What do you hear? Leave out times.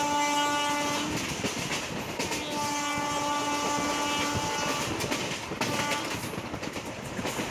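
Locomotive horn on an Indian Railways express sounding in blasts.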